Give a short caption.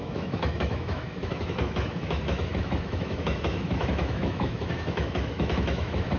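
JR West 223-series electric train passing close by. Its wheels clatter over the rail joints.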